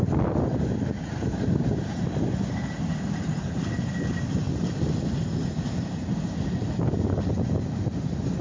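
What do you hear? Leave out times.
Freight cars of a Union Pacific manifest train rolling past close by: a steady rumble and clatter of steel wheels on the rails.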